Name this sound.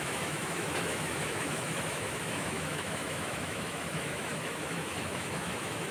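rain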